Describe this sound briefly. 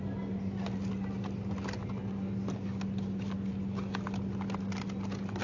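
Plastic food packaging handled and tapped, giving many short clicks and crinkles, over a steady low hum.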